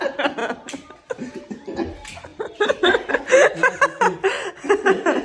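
Laughter with a few words mixed in, strongest from about halfway through as quick repeated ha-ha pulses.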